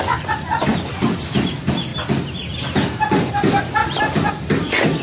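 Chickens clucking: a steady run of short, repeated calls, several a second.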